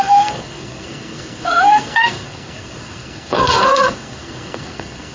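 Long-haired domestic cat meowing three times, asking to be let into a closed closet. The second call rises in pitch, and the last is the loudest.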